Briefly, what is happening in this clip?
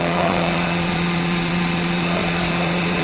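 Steady machinery hum from a structural testing rig, a low drone with an even noise beneath it; faint voices in the background.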